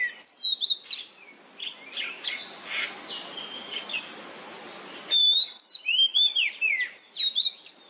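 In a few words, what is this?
magpie-robin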